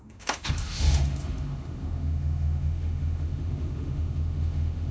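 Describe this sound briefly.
Chevy 350 small-block V8 in a Jeep CJ-7 idling steadily, heard from inside the cab.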